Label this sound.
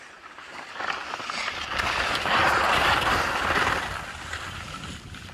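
skiing wind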